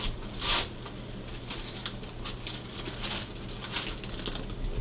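Christmas wrapping paper and tissue paper rustling and crinkling as a present is torn open by hand, in irregular short bursts.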